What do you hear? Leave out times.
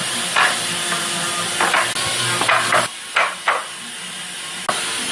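Wooden boards set down on steel pipe clamps and knocked against one another.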